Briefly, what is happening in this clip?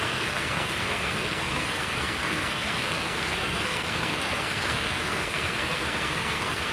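Steady, even rushing of a small flowing stream.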